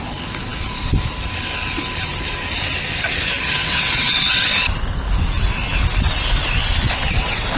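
Axial SCX24 micro rock crawler driving: its small electric motor and gears whine, rising and falling with the throttle. There are scattered knocks and bumps, one sharp knock early on and more in the second half.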